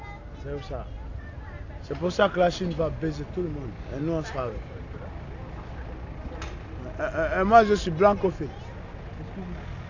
Brussels, Place de Moscou, Charlemagne, a homeless person.
SD-702, Rode NT4.
Saint-Gilles, Belgium, June 2011